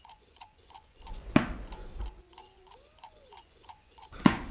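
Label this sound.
cricket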